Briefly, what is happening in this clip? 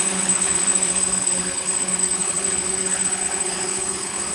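DJI F550 hexacopter's six brushless motors and propellers buzzing with a high-pitched whine, the pitch wavering briefly a few times as the motors change speed.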